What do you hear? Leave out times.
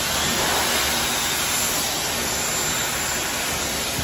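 Handheld hair dryer blowing steadily on wet hair being brushed straight with a round brush, its hiss swelling and easing as it is moved along the hair.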